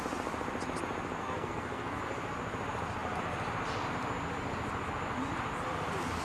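Antonov An-70's four Progress D-27 propfan engines running with a steady drone and a fast throbbing beat.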